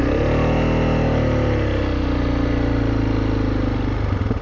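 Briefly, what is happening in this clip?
Honda CRF300 Rally's single-cylinder engine running under way.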